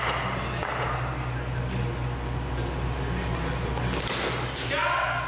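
Cricket bat striking a taped tennis ball with a sharp crack near the end, followed at once by men shouting, over a steady low hum in a large hall.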